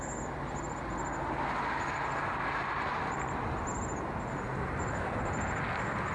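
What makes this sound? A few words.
diesel locomotive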